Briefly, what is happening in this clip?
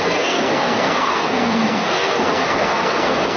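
A WAP-7 three-phase electric locomotive and its express coaches running through a station at speed.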